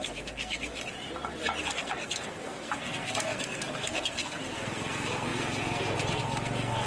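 Busy street-market bustle: people's voices talking in the background with scattered clicks and knocks, and a low engine drone that grows louder through the second half.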